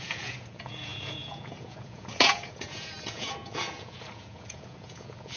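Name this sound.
pan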